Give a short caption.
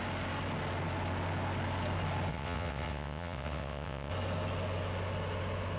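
Six-cylinder diesel engine of a UTB A1800 articulated tractor running steadily under load while pulling a plough, with a low, steady hum.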